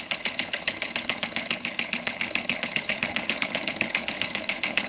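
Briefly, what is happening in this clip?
Homemade solenoid engine running: the coil pulls a syringe plunger back and forth to turn an aluminium pulley flywheel, giving a rapid, even clatter.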